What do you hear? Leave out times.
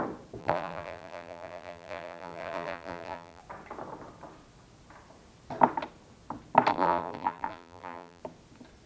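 Backgammon checkers clicked and slid into place on the board, a string of light clicks and knocks.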